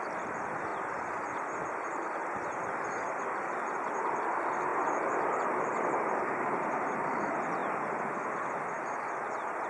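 Distant Boeing 737 jet engines running as the airliner lines up on the runway: a steady rush that swells slightly midway.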